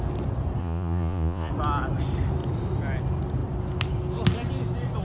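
Sand volleyball play: a single sharp slap of a volleyball being struck about four seconds in, the loudest sound, with a fainter click just before it. Brief distant calls from players sound over a steady low outdoor rumble.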